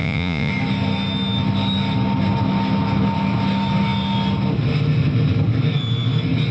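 Heavily distorted electric guitar played loud through an amplifier: a dense, steady wall of noise with long held tones. About four and a half seconds in, the held low note drops away and the texture shifts.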